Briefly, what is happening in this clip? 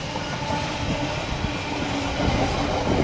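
Freight train of empty flat wagons rolling past, a steady rumble and clatter of wheels on the track.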